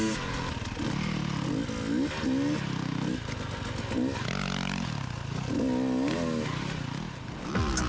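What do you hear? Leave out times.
Enduro dirt bike engine running at a steady throttle.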